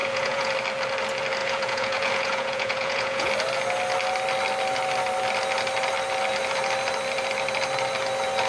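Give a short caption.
Milling machine running steadily, its motor and spindle giving a constant pitched tone.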